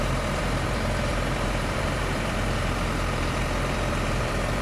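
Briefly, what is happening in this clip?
An engine running steadily at idle.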